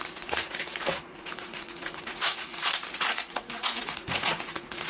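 Plastic courier mailer bag crinkling and tearing as it is pulled open by hand, in irregular crackles and rustles.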